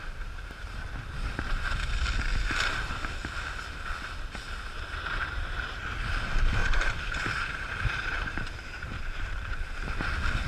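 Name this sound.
skis on snow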